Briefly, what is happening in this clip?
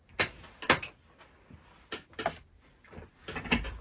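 Light taps and clacks of craft supplies, such as plastic ink-pad cases and acrylic blocks, being picked up and set down on a desk. The taps come at an uneven pace.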